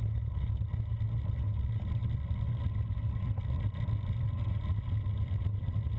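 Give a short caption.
Cyclocross bike riding over gravel, heard as a heavy low rumble of wind buffeting and tyre noise on a handlebar-mounted action camera.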